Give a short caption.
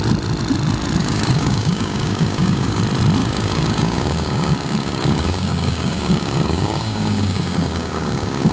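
Vikhr-30 two-stroke outboard motor idling steadily, warming up just after a cold start.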